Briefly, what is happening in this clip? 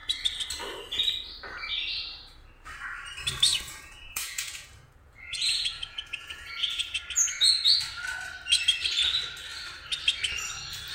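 European goldfinch singing: quick twittering phrases of high chirps, broken by short pauses.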